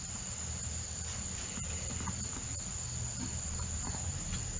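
Steady high-pitched insect chorus, with a faint low rumble underneath.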